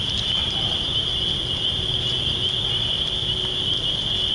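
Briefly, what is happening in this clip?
A steady, high-pitched chorus of night insects trilling without a break. Scattered sharp crackles and snaps come from a small fire of sticks and pine straw as it burns and is tended.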